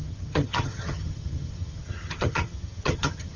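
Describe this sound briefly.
Dashboard radio buttons being pressed, a dozen or so scattered clicks.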